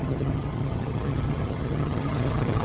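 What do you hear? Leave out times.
Scania R450's six-cylinder diesel engine idling steadily, heard with the oil filler cap off.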